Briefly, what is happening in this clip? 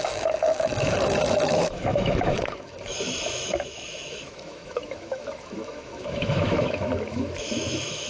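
Scuba diver breathing through a regulator underwater: a hiss on each inhale.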